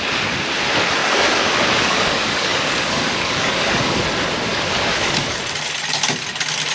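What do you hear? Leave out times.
Sea rushing along the hull of a sailing yacht under way, with wind buffeting the microphone; the rush grows louder and fainter.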